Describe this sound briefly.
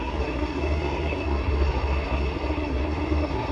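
Dune buggy engine running loud and steady at speed, its pitch drifting a little up and down with the throttle, over a heavy low rumble.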